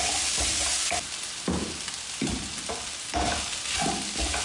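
Rice frying in a pan with soy sauce, stirred with a wooden spatula: a sizzling hiss that cuts off suddenly about a second in, then scattered scrapes and taps of the spatula against the pan as it works up rice that has caught on the bottom.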